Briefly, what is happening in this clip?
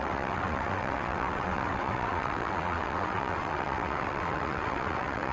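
Steady rumble and rush of an Airbus A380-800's engines and airflow, heard from inside the passenger cabin.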